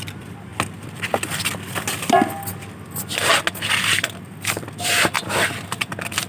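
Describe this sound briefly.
Rice-husk potting mix being scooped from a metal tub into a plastic pot.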